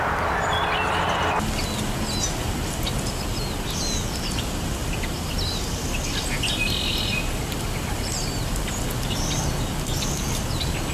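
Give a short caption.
Small songbirds chirping and calling around a seed pile.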